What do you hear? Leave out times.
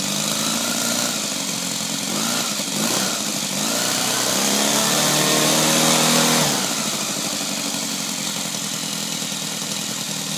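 Saito 200 twin-cylinder four-stroke model aircraft engine on its first run.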